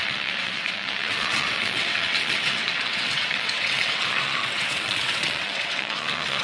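Piko model of an SU45 diesel locomotive with double-deck coaches running on the layout track: a steady rushing rattle of wheels on rails and motor whirr, growing slightly louder in the second half as the train comes past.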